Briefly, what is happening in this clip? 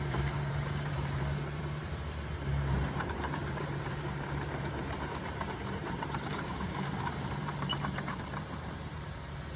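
Komatsu D20P bulldozer's diesel engine running steadily under work.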